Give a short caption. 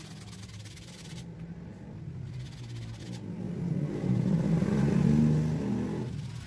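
A motor vehicle's engine passing by.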